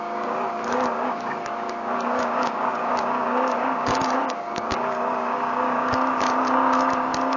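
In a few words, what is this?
truck engine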